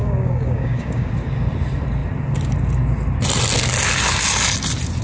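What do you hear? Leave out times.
A person chewing a taco close to the microphone.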